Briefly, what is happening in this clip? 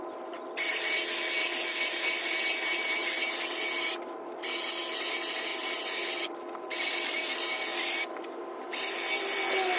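Electric hedge trimmer cutting an ivy hedge.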